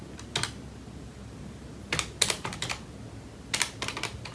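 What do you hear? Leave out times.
Desktop calculator keys being tapped in several quick runs of sharp clicks.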